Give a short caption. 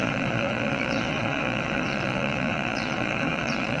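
Tennis ball struck by rackets.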